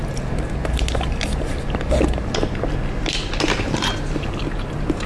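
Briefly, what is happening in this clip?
Close-miked mouth sounds of jelly being sucked and squeezed from a plastic stick sachet and chewed: wet slurps, smacks and clicks.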